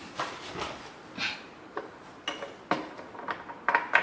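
Hands handling small hard parts and tools on a desk: an irregular run of light clicks and knocks, the sharpest ones near the end.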